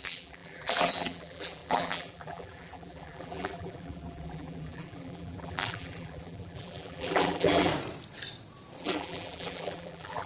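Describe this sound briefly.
Metal chainsaw parts and hand tools clinking and knocking as the saw's clutch side is taken apart by hand: a scatter of separate sharp clinks with quiet between.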